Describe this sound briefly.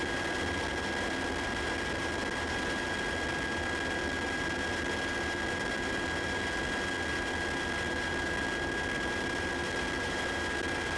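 Cabin noise inside a UH-60 Black Hawk helicopter in flight: its twin turboshaft engines, rotor and transmission make a loud, steady din with a high, steady whine over it.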